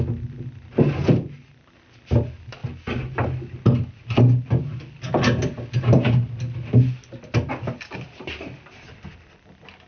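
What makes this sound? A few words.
nail gun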